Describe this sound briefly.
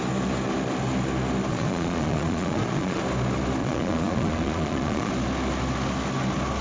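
Convair 580's Allison 501 turboprop engines running as the aircraft taxis: a steady propeller drone with a high turbine whine.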